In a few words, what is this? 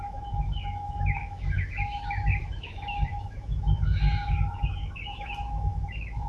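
birds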